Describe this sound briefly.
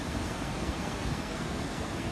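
Ocean surf washing in toward a rocky shore, with wind buffeting the microphone.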